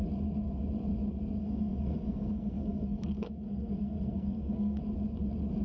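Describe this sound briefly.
Steady wind and road rumble on a GoPro carried on a moving road bike. A few sharp knocks break through.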